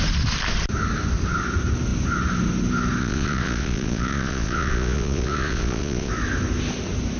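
A louder hiss cuts off abruptly about half a second in. Then a bird calls over and over, faintly, a short scratchy call about twice a second.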